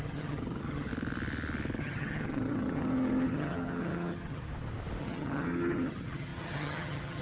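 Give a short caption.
Enduro motorcycle engine heard from on board, running loud under hard riding with the revs rising and falling over and over as the rider accelerates, backs off and changes gear on a muddy course.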